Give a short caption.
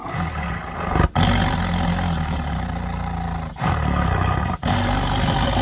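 Tiger roaring over and over.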